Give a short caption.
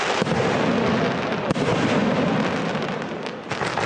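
Loud fireworks display: a continuous barrage of booming shell bursts and crackle.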